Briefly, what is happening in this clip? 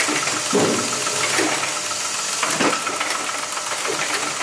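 Automatic riveting machine running with a steady mechanical hum, setting rivets to fix a steel mounting bracket onto a sheet-metal ceiling-fan blade. Several short, sharp clacks come at irregular intervals through the run.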